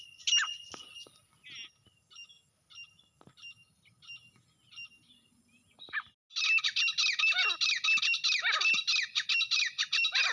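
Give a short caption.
Grey francolin calls, as played for hunting.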